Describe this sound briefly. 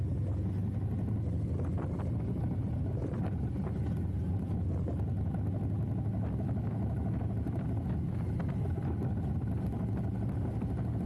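Harley-Davidson Heritage Classic (FLHC) V-twin with Vance & Hines Eliminator 300 slip-on mufflers, running steadily under way with a deep, even exhaust note.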